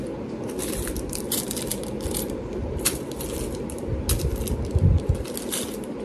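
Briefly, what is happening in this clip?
Small plastic bags crinkling and rustling, with irregular clicks and a few light knocks as jewelry findings are handled and sorted, over a steady low hum.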